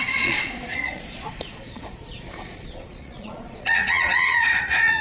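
Junglefowl-type rooster crowing once, starting about four seconds in. It is a short crow with a brief break before its last note, after a faint call near the start.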